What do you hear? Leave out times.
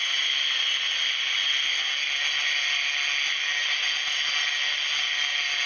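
Handheld electric angle grinder cutting grout between floor tiles: a steady, loud high whine with a grinding rasp.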